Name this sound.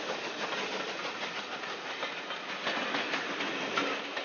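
steam train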